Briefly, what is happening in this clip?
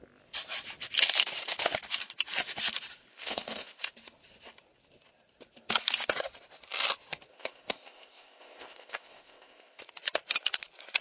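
Handling noise on an action camera's microphone: irregular bursts of rubbing, scraping and crackling as the camera is moved about and taken off, with quieter gaps between.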